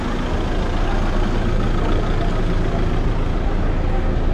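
A motor vehicle's engine running steadily, a low hum over street noise, with faint voices behind it.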